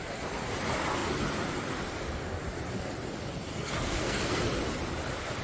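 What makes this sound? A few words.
ocean waves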